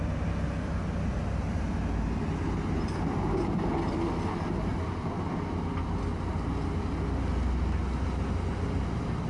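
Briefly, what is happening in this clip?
Large Komatsu hydraulic mining excavator working, its diesel engine and hydraulics giving a steady low rumble.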